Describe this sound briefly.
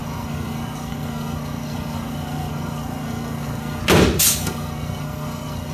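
A seated chiropractic upper-back adjustment.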